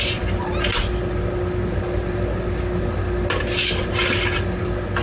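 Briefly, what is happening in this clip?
Umbrella cockatoo's beak and feet knocking and scraping against a plastic bucket as it digs out microfiber cloths: a handful of sharp clicks and taps in irregular clusters.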